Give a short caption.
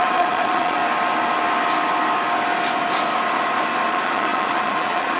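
Dainichi DL65 CNC lathe running with its spindle turning: a steady mechanical whine and hum.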